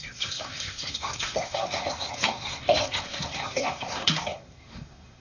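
Wine poured from a bottle into a stemmed wine glass, splashing into the glass and stopping about three-quarters of the way through.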